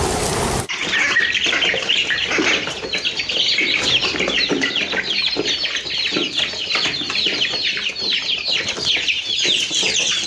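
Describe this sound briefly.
A crowd of domestic ducklings peeping without pause: many short, shrill peeps overlapping, from ducklings mobbing a dish of raw meat scraps.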